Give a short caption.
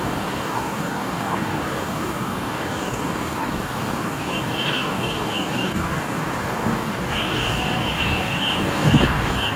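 Steady road traffic noise with bird calls over it: a few short high whistles.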